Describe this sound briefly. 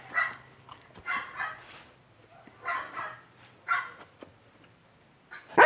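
Dogs barking.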